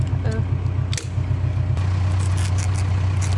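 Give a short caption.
An engine running steadily at a constant speed, a loud low hum, with a few sharp clicks over it from a hand stapler fastening foam sill seal.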